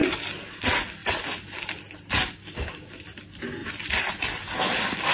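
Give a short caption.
Bare feet crunching crushed potato crisps into a tile floor: a few short, separate crunches under each step.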